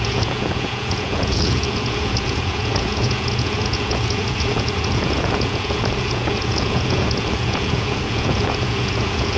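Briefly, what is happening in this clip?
Steady rush of wind over a bike-mounted camera's microphone at about 50 km/h, with road-bike tyres rumbling on asphalt.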